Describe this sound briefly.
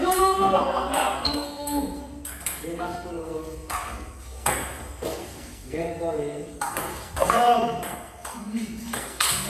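Table tennis balls clicking sharply off paddles and the table in quick rallies, with people's voices talking and calling out over the play.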